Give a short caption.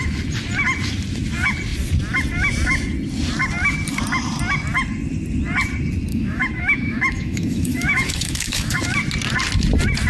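Geese honking over and over, many short calls overlapping, above a steady low rumble.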